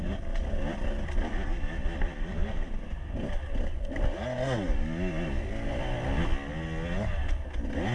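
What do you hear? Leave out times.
Enduro dirt bike engine revving up and down several times as the rider accelerates and eases off.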